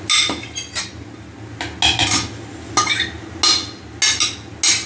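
Steel spoon scraping and clinking against a plate as grated carrot is knocked off into a blender jar, in a run of sharp, irregular clinks about one or two a second.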